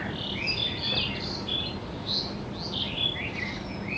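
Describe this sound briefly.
A chorus of small birds chirping and tweeting: many quick, overlapping high calls and short falling notes, without a break.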